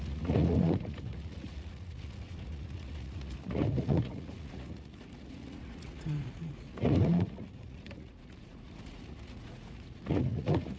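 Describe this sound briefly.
Steady rain on a car's windshield and roof, heard from inside the cabin.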